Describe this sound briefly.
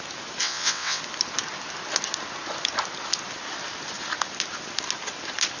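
Wood campfire crackling, with irregular sharp pops and snaps over a light hiss.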